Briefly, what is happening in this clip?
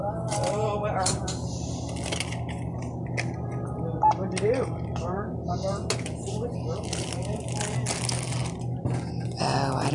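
Self-checkout barcode scanner beeping as items are scanned.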